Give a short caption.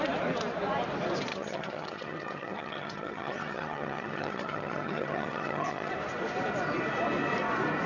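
Indistinct chatter of several people talking and calling out at once at a football match, a steady babble of overlapping voices with no clear words.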